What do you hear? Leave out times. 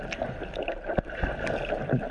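Muffled underwater sound from a submerged action camera: water gurgling and sloshing over a steady hum, with frequent low knocks and bumps as the camera is moved through the water.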